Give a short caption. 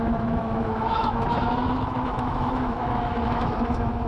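Electric bike's hub motor humming at a steady pitch under way, with wind rumble on the microphone.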